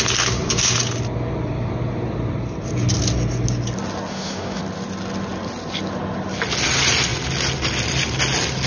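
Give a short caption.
Kitchen handling sounds. A metal spoon clicks against a ceramic bowl while the Parmesan mixture is stirred. Later, aluminium foil on a baking tray rustles and crinkles as the mixture is spread on the fish fillets, with scattered clinks.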